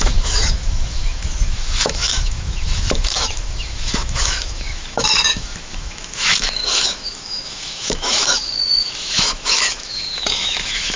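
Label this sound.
chopping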